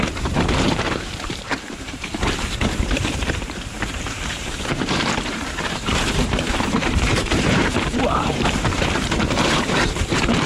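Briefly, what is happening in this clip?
Mountain bike riding down a rocky forest trail: tyres rumbling over rocks with frequent knocks and rattles from the bike and the chest-mounted camera, and wind on the microphone.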